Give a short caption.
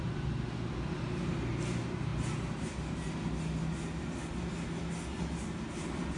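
Steady low hum, with faint, irregular rubbing and rustling of fishing line as fingers pull it through a knot and draw it tight.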